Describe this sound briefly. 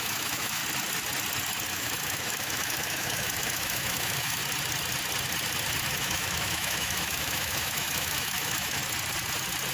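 Ford Explorer's 3.5-litre V6 idling steadily after a top-end overhaul.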